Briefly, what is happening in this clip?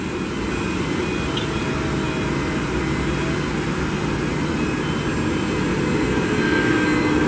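Airbus A330-243F freighter's Rolls-Royce Trent 700 jet engines running during taxi and takeoff.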